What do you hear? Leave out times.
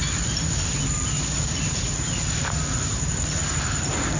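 Steady high-pitched chirring of crickets.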